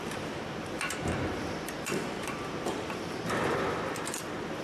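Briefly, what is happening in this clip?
Metal clicking and clinking from tools and parts being worked by hand on a sack-sealing machine's mechanism, in scattered single clicks and quick clusters, over a steady low hum.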